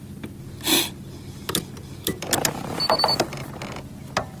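Scattered sharp clicks and knocks of gear being handled on a boat over a faint low steady hum, with a brief high beep about three seconds in.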